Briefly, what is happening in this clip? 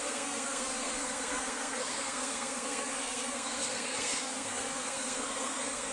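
A honeybee swarm in flight: thousands of bees' wings make a steady, dense hum. The colony has left its hive as a swarm.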